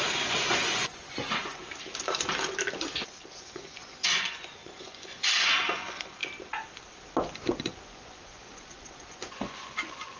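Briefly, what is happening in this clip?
Glass canning jars being set into a pot of hot water with a metal jar lifter.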